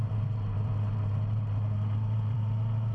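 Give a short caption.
Suzuki Bandit 650's inline-four engine running steadily on the road.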